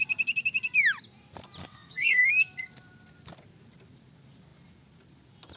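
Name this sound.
common iora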